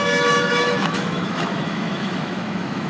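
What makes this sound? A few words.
vehicle horn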